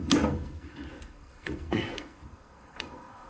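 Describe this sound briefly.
Metal clunks and clicks of a chuck key being fitted into the sockets of a Hafco AL-320G lathe's three-jaw chuck and turned, about a dozen separate knocks with short pauses between them; the lathe itself is stopped.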